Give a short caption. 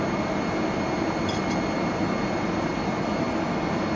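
Boeing 787-8 passenger cabin at cruise: a steady rush of air and engine hum.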